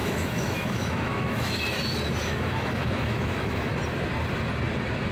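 Loaded coal hopper cars rolling past, their steel wheels on the rails making a steady rumble, with a brief high-pitched wheel squeal about two seconds in.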